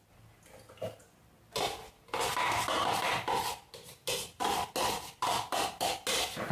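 A spoon scraping and knocking against a plastic bowl, in a run of sharp strokes about two to three a second that starts about one and a half seconds in, as a thick cream mixture is scraped out into a blender jar.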